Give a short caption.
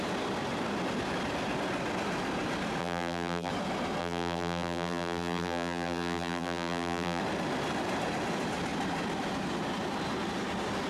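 Freight train of oil tank cars rolling past, steel wheels running on the rails in a steady, loud, unbroken rumble.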